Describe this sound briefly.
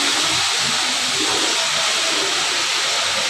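Chunks of raw green banana, just added to a pan of hot mustard oil and fried onion-garlic masala, sizzling with a steady hiss.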